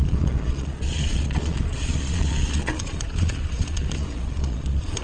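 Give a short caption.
Trek Fuel EX full-suspension mountain bike riding a dirt singletrack: tyres rolling on dirt with constant wind rumble on the microphone, and the drivetrain and frame rattling and clicking over bumps. Stretches of higher ticking and hiss come and go.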